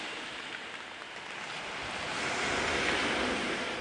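Small Black Sea waves breaking and washing over a pebble beach, the surf swelling to a peak about three seconds in, with a low rumble of wind on the microphone.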